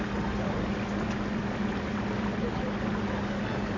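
Steady outdoor background noise with a constant low hum, and a faint click of a spoon or fork on the dish about a second in.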